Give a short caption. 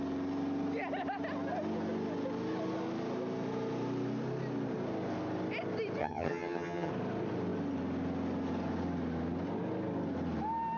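A tank's engine running steadily as the tank drives along, with a few brief higher-pitched squeals over it.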